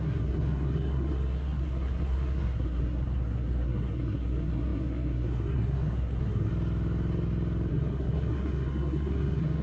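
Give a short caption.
Ducati Scrambler Desert Sled's air-cooled 803 cc L-twin engine running steadily, its pitch holding nearly even.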